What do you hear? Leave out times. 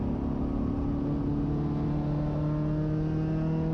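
Race car engine heard from inside the cockpit, under track driving.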